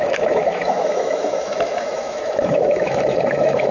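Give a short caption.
Scuba diver breathing through a regulator, heard underwater.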